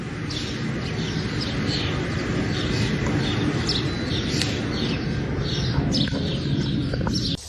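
Short, high chirps from a small animal, repeating two or three times a second over a steady low rushing noise. Both stop abruptly near the end.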